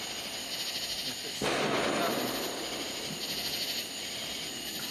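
A single consumer firework explodes with a sudden loud bang about one and a half seconds in, then dies away over a second or so.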